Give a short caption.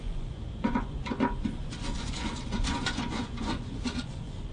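Old patinated screws being turned out of a steel-bodied resonator guitar's coverplate: irregular scraping and light clicking of metal.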